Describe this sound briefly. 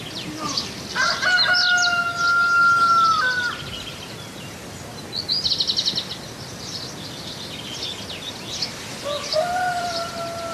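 Small birds chirping throughout.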